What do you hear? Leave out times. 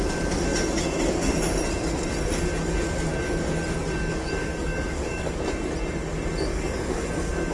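Rocky Mountaineer passenger train's bilevel dome coaches rolling past: a steady rumble of wheels on rail, with light clicking over the rail joints.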